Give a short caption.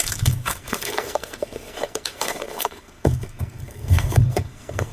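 Plastic shrink-wrap being torn off trading-card hobby boxes, with plastic and foil wrappers crinkling as they are handled: irregular rips and rustles with frequent sharp crackles.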